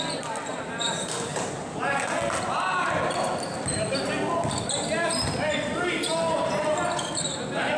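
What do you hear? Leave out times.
Basketball being dribbled on a hardwood gym floor during play, with players' and spectators' voices and shouts echoing in a large gymnasium.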